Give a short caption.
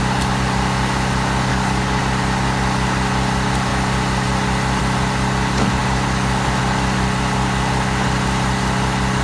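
An engine idling steadily at an even, unchanging pitch.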